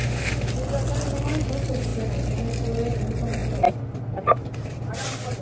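Store checkout-counter sounds: a steady low hum with faint voices in the background, the hum cutting off about three and a half seconds in. After that come two sharp clicks and a brief rustle near the end.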